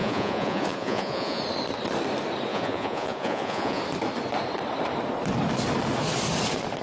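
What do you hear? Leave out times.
Dense fireworks and firecrackers going off on all sides.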